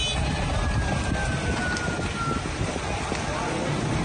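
A large fire's steady low rumble, with scattered crackles and pops, and a faint falling whistle in the first half.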